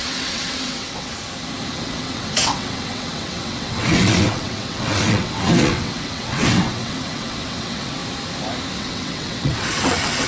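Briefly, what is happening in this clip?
Steady hiss inside a CNC horizontal machining center.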